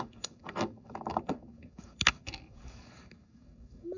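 Scattered light clicks, taps and scrapes of plastic toy figures and their stable set being handled, with one sharper click a little past the middle.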